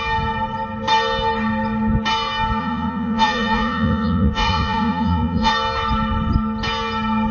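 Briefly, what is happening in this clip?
The four-bell peal of a church tower, largest bell in G-flat, rung together in full for the noon ringing.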